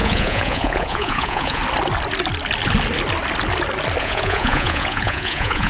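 Steady rushing and splashing of water.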